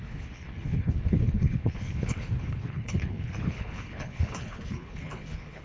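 Pontoon boat's outboard motor running at low speed, a steady low hum under wind buffeting the microphone; the buffeting swells to its loudest about a second in and eases off after a couple of seconds.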